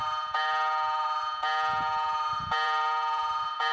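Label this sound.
crossing bell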